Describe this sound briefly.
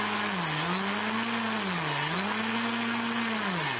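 Brushless outrunner motor spinning a propeller under radio-control throttle, a whine over rushing air that follows the throttle stick.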